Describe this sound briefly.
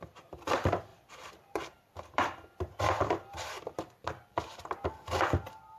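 Kitchen knife slicing an eggplant into rounds, each stroke ending in a sharp knock on a plastic cutting board.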